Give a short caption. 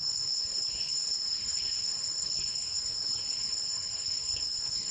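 Steady high-pitched drone of forest insects, two unbroken tones.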